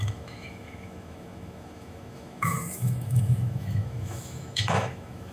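Handling noise on a workbench: a low rumble with a few small clicks, and one sharp click about four and a half seconds in.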